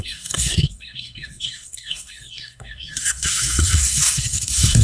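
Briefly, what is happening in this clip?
A cow stripping gliricidia leaves off a branch and chewing them: crackling and tearing of the foliage.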